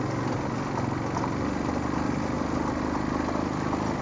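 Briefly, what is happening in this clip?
Motorcycle engine running steadily as the bike is ridden, with road noise.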